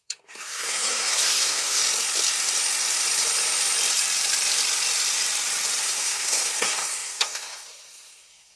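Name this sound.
power saw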